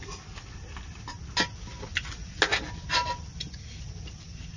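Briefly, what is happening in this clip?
Spoons clinking and scraping against metal plates during a meal, in scattered sharp clicks.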